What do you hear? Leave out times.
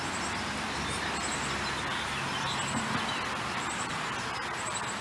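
Birds calling faintly.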